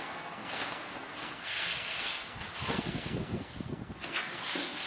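Packing being handled: a plastic bag crinkling and styrofoam blocks rubbing against a cardboard box, in several irregular bursts, the loudest about three seconds in.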